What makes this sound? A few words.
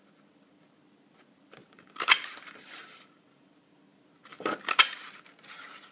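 paper punch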